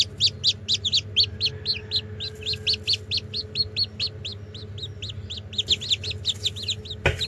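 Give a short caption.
Newly hatched chicks peeping.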